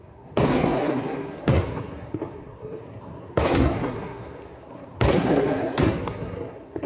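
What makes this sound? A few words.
fireworks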